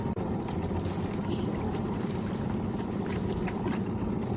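Steady low rumble of wind and sea around a small open fishing boat, with a few faint ticks from the fishing gear.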